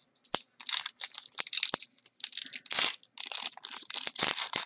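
Foil wrapper of a pack of baseball trading cards crinkling and tearing as the pack is opened. Rapid, irregular rustles with a few sharp clicks start about half a second in.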